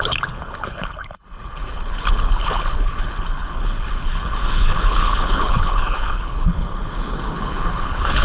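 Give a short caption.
Sea water washing and sloshing at the shore, in three takes, each cut off abruptly.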